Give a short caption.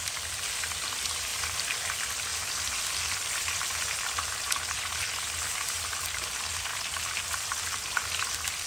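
Whole scored fish sizzling in hot oil in a nonstick wok.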